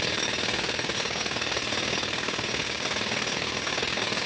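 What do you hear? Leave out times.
A pneumatic rock drill hammers rapidly and continuously into a wooden log, driven by a 175 CFM Airman diesel air compressor.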